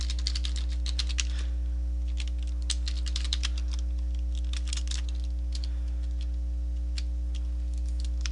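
Computer keyboard being typed on: irregular runs of key clicks. A steady low hum runs underneath.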